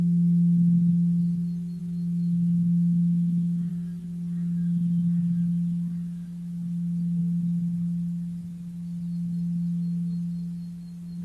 Rue de l'Église, Flines-lès-Mortagne, France - Flines-Lez-Mortagne (Nord) - église
Flines-Lez-Mortagne (Nord)
église - Tintement manuel cloche aigüe
Hauts-de-France, France métropolitaine, France, 28 April, 11:00